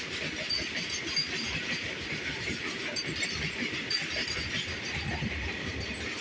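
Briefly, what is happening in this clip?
Loaded coal freight wagons rolling past close by, their wheels clattering steadily over the rail joints.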